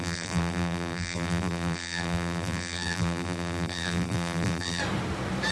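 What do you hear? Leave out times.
A bird calling over and over.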